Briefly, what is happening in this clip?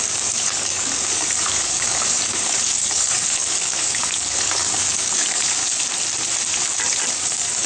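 Hot oil sizzling steadily with small scattered pops as coated pieces of karaage deep-fry in a pan.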